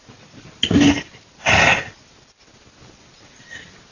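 A woman's faint short sound about a second in, then a brief breathy sigh near two seconds.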